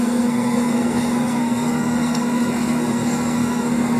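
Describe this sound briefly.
Ankarsrum Assistent stand mixer running steadily with its dough hook kneading bread dough in the turning stainless bowl: an even motor hum with no change in speed.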